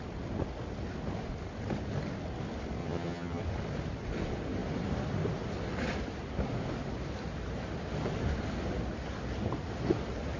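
Choppy sea waves washing, with wind buffeting the microphone and a brief louder burst about five and a half seconds in.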